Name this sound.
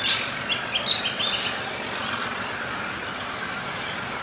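diesel locomotive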